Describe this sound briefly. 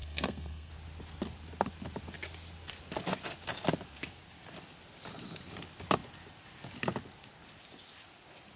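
Wood being worked.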